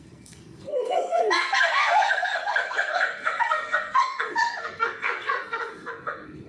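Women laughing hard in quick, high-pitched bursts that start about half a second in.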